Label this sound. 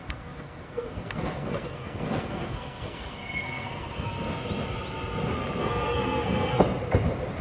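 electric train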